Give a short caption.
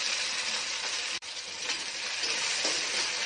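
Chopped onions and curry leaves sizzling in hot oil in an aluminium kadai, stirred with a metal spatula that clicks and scrapes against the pan.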